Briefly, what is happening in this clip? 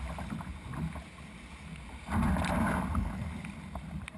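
Surf water sloshing and splashing against a plastic kayak's hull as it rides through breaking foam, rising and falling with the waves.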